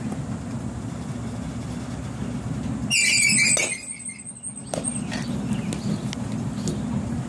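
A loud high squeal lasting under a second, cut off by the sharp crack of a softball bat hitting the pitched ball about four seconds in, after which the bat rings briefly with a thin high tone.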